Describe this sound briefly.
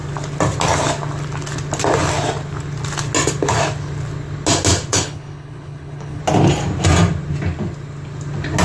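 Aluminium pot of mung bean soup at a rolling boil, bubbling steadily over a low hum.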